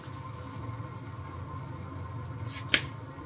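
Small kitchen handling sounds at the stove: a brief rustle at the start, then a sharp click about two and a half seconds in and a heavier knock just after, as a small plastic-capped seasoning bottle is closed and set down on the counter.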